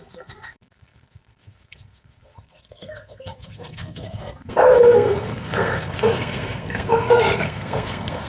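After a near-silent start, faint wavering whimpering from an animal begins about four and a half seconds in and recurs several times.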